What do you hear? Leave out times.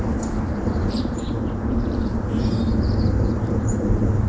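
Scattered short, high chirps and calls of small woodland songbirds, faint over a steady low rumble.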